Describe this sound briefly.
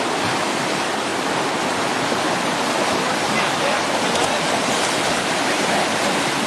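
Steady rush of whitewater pouring through a river rapid, an even, unbroken roar of moving water.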